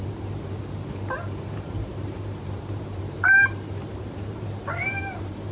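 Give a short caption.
Long-haired Scottish Fold cat meowing while left alone, lonely cries for its absent owner: five short meows, the first faint.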